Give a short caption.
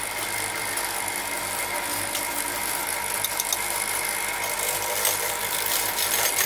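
Wood lathe running steadily as a hand-held chisel cuts into a spinning laminated cane cricket-bat handle blank, turning it round. A steady motor hum.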